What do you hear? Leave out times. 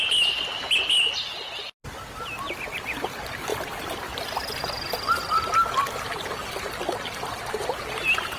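Water rushing over a weir, a steady hiss of falling water.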